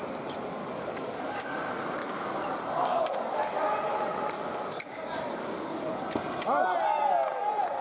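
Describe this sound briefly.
Foil fencing bout in a large hall: footwork on the piste and light blade clicks over background voices.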